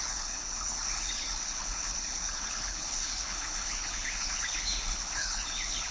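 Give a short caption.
Forest ambience: a steady high-pitched insect drone.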